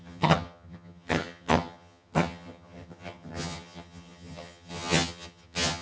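Cardboard parcel being opened by hand: a few sharp snaps and scrapes of the cardboard flaps, then tissue paper rustling and crinkling later on.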